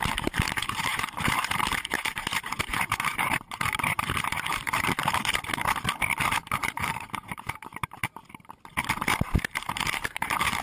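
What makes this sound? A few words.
camera handling noise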